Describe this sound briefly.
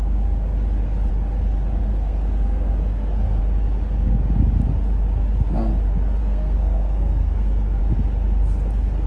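Steady low background rumble of machinery running, holding an even level throughout.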